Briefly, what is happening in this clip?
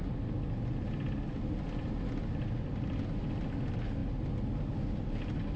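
Camper van driving at steady highway speed: a constant low rumble of tyres on the road and the engine.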